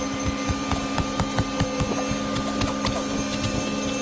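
A steady, even machine hum, with scattered soft knocks and scrapes of a mattock chopping into sod and dirt.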